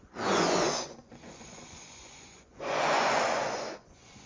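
A man blowing up a balloon: two hard, rushing breaths into it, each about a second long, the second coming about two seconds after the first.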